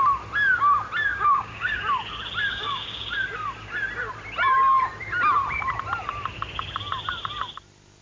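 A chorus of wild birds calling: many short arching chirps, with a higher buzzy trill returning every couple of seconds and a quick rattling run of notes near the end. It cuts off suddenly just before the end.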